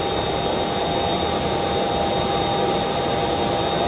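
Jet engine running steadily: an even, unbroken roar with a constant high-pitched whine over it.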